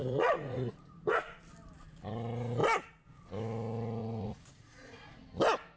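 Nadan dog barking aggressively at strangers: sharp single barks, two low held growls between them, then a fast run of about six barks near the end.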